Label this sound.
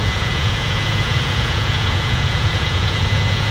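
farm machinery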